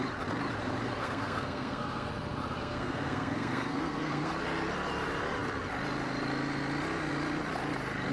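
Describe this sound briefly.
Adventure motorcycle's parallel-twin engine running on a dirt track, its revs rising and falling with the throttle.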